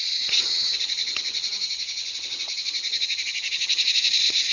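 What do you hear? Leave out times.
Loud chorus of forest insects.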